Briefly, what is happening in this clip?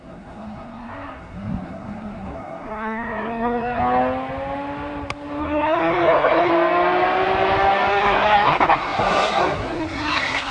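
BMW E21 sports sedan race car engine at full throttle, growing louder and rising in pitch as it approaches.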